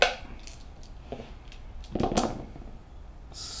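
Dice and miniatures being handled on a tabletop gaming mat: a sharp click just after the start, a few softer knocks, and a brief rattle near the end.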